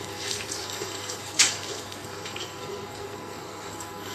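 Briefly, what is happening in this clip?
Coconut milk pouring into a wok and being stirred with a wooden spatula: liquid swishing and sloshing.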